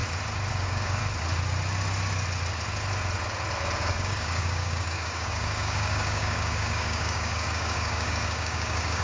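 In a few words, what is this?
car engine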